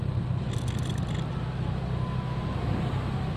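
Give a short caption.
Motorcycle engine running steadily at cruising speed, with road and wind noise, heard from on the bike among other traffic.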